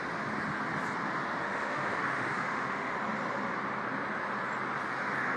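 Steady road traffic noise, an even rush with no distinct events standing out.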